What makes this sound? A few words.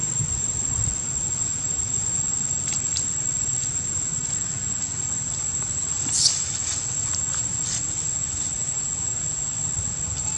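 insect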